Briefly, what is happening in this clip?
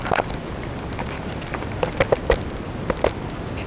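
Handling noise: scattered sharp clicks and knocks with light rustling.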